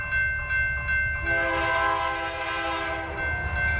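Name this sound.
train horn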